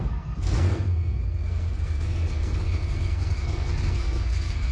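The 1955 Chevy drag car's engine starting: it catches with a quick rev within the first second, then runs loud and steady at idle with a strong low rumble.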